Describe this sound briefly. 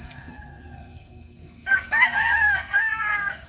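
Village roosters crowing.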